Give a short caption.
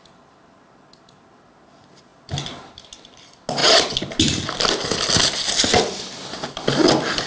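Plastic wrapping of a trading-card hobby box and its foil packs being torn open and crinkled.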